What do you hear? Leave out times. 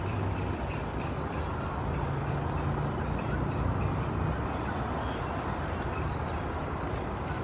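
Steady outdoor background noise with a low rumble of distant traffic.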